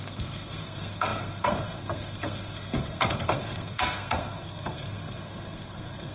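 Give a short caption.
Wooden spoon stirring and scraping grated coconut and rice being roasted in a frying pan, with frequent irregular knocks of the spoon against the pan over a faint sizzle.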